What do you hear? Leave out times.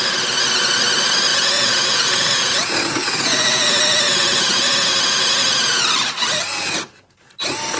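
TackLife 20 V cordless drill in high gear boring a spade bit through pine boards: a steady motor whine that wavers slightly in pitch as the bit bites.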